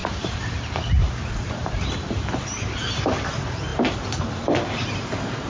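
Footsteps walking up an exposed-aggregate concrete driveway: a handful of soft, scattered steps and knocks, with a low thud about a second in, over a quiet outdoor background.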